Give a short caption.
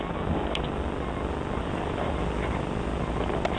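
Aircraft engine running steadily on the ramp: a loud, even rumble. A few short clicks sound over it.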